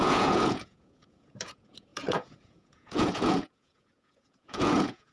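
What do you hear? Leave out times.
Industrial sewing machine stitching a zipper onto a jacket, run in stop-start bursts.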